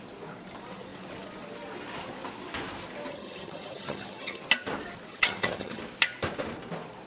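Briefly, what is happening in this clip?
Water running in a bakery kitchen.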